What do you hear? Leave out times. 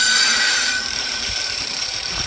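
Electric tile saw cutting stone veneer tile, a high-pitched whine that rises and drops away several times as the blade goes in and out of the stone.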